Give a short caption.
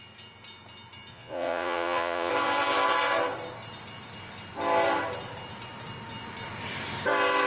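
Locomotive multi-chime air horn sounding the grade-crossing signal: two long blasts, a short one and a final long one.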